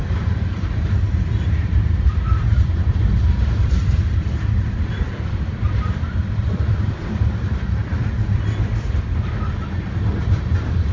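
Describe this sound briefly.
Freight train of tank cars rolling past at close range: a steady rumble of steel wheels on the rails.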